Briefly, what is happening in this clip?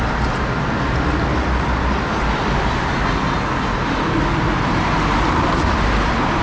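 Steady low rumble of road traffic, an even wash of vehicle noise.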